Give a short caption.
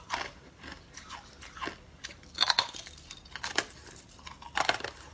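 Hard clear ice being bitten and chewed: a steady run of sharp, irregular cracks and crunches as teeth snap pieces off a large slab and grind them up.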